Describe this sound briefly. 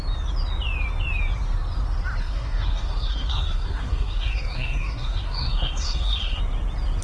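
Small birds chirping again and again: short, quick notes that slur downward. Under them is a steady low hum.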